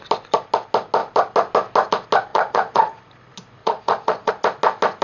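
A small pick rapidly tapping and chipping at the plaster block of a toy dinosaur excavation kit, about five even knocks a second. It pauses briefly about three seconds in, then carries on.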